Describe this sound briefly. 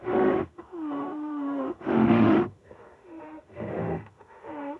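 Greater one-horned rhinoceros calling.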